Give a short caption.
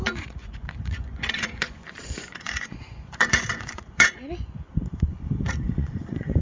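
Stunt scooter on tarmac: knocks and clatters from the deck and bars.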